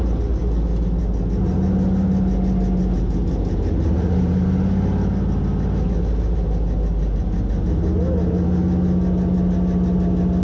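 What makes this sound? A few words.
race car engine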